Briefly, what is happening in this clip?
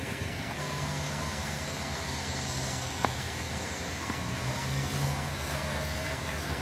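Steady low hum with a few faint ticks now and then.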